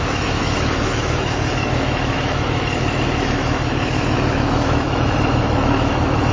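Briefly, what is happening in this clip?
Dredger's engine running steadily, a loud, dense machinery din heard on board.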